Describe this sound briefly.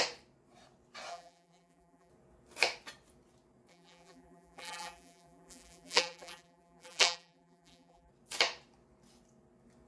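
Kitchen knife knocking on a plastic cutting board as it cuts through onion and Brussels sprouts.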